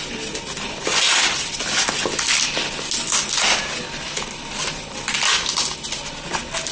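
Green husk leaves being peeled and torn off an ear of sweet corn by hand: several separate rustling, tearing rips, the sharpest and loudest about halfway through.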